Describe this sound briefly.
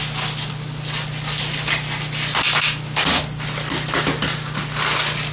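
Clear plastic food bags crinkling and rustling in the hands as food is packed into them, in short irregular crackles.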